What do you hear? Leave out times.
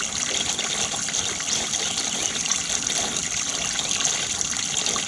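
Steady trickling of water.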